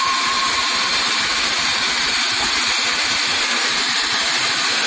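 Steam locomotive blowing off steam: a steady hiss. A lone high whistle tone dies away about a second in.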